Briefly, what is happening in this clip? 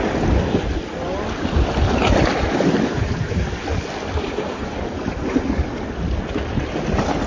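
Wind blowing across the microphone over small waves washing against a rock breakwater.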